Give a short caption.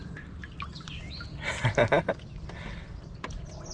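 Birds chirping over a steady low rumble.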